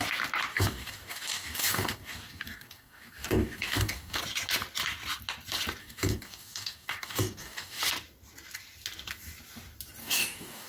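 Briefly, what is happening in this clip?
A paper butter wrapper crinkling and tearing as it is peeled open off a block of butter, in irregular bursts of rustling.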